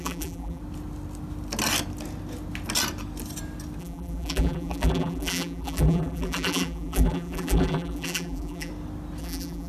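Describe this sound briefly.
Hand-lever METZ shrinker-stretcher with its shrinking jaws working a 1 mm mild steel flange.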